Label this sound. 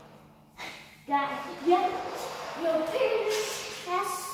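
RC car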